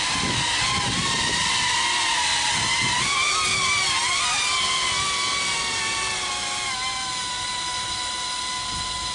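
Drone propellers whining in flight, the pitch wavering as the drone manoeuvres onto a tree branch. The whine then settles and slowly eases lower and quieter as thrust is reduced for perching.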